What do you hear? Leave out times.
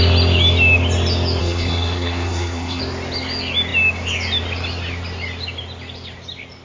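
Birds chirping and twittering over a low steady hum.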